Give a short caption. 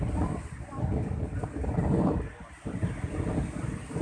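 Wind buffeting the microphone in loud, irregular gusts, with a crowd of people talking underneath.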